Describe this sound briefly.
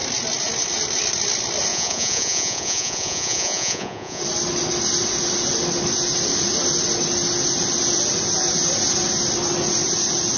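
MAG (gas metal arc) welding arc running on a steel fillet weld, a steady, dense crackling hiss.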